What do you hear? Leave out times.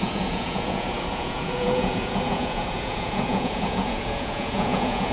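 Odakyu 3000 series electric commuter train pulling away from a station. Its traction motors whine in several tones that climb steadily in pitch as it gathers speed, and the wheels beat a regular clatter over the rail joints that grows louder as the cars roll past.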